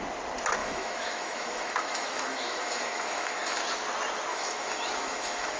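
Steady outdoor background noise with faint bird chirps and three sharp clicks, the loudest just under a second in.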